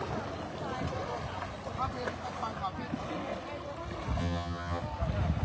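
Elephants wading and bathing in shallow muddy water: water churning and splashing around their legs and trunks, with wind rumbling on the microphone and faint voices in the background. The churning swells about two-thirds of the way through.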